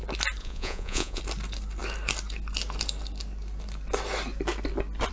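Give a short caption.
Close-up biting and chewing of raw prawns: a dense run of crunchy, crackling clicks as the shell and flesh are bitten, over a steady low hum.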